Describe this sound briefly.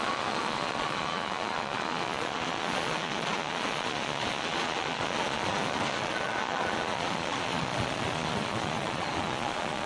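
Steady outdoor background hiss with no clear events, and a few faint short tones in it.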